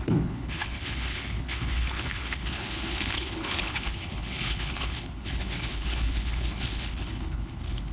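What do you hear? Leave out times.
Plastic bubble-wrap packaging crinkling and rustling as a small replacement IC is unwrapped.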